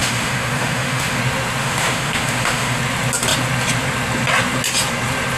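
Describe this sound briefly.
A spatula stirring chicken pieces in sauce in a hot non-stick pan, over a steady low sizzle. The spatula scrapes and taps against the pan a dozen or so times at irregular intervals.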